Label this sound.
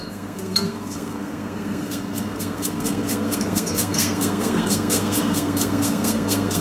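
sprinkled seeds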